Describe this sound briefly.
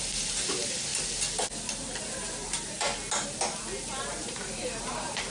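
Food sizzling on a steel hibachi griddle, with repeated sharp clicks and scrapes of a metal spatula against the hot plate.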